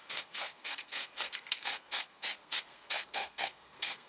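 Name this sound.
spray can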